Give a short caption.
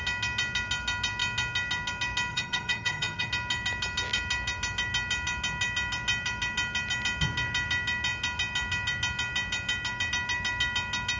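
Old mechanical railroad-crossing bell ringing fast and steadily, a rapid even train of metallic strikes with a bright ringing tone that never slows. The crossing is still activated for a stopped train.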